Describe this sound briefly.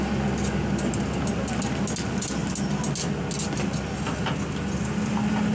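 Hyundai hydraulic crawler excavator running steadily as it loads a dump truck, its diesel engine and hydraulics holding a steady hum while the boom swings and the bucket digs and dumps. Scattered clicks and clanks run through it.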